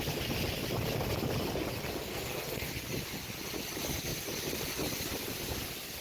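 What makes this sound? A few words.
wind noise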